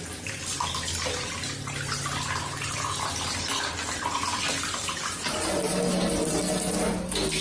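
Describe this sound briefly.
A computer power supply unit being scrubbed and swished in a basin of soapy water: splashing, dripping and knocks of the metal casing.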